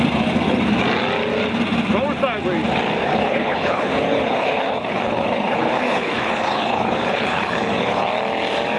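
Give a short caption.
A 1985 Chevy pickup's 350 V8 engine revving hard under racing throttle, its pitch climbing and falling again and again as the driver gets on and off the throttle.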